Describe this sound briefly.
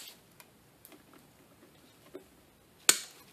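Scattered clicks, scrapes and rustles of a gloved hand working a hand tool against a van's transmission case.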